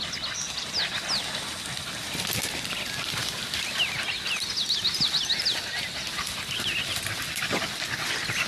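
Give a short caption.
A pack of rabbit-running beagles baying faintly at a distance, giving tongue as they run a rabbit's trail.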